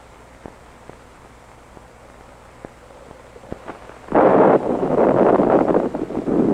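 A faint hiss with scattered small crackles, then, a little over four seconds in, a sudden loud rush of wind that rises and falls unevenly.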